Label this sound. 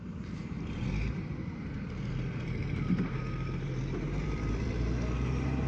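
diesel engine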